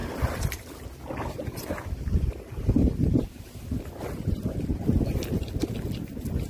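Wind buffeting a phone microphone on an open boat at sea: a low, uneven rumble with louder gusts about three and five seconds in.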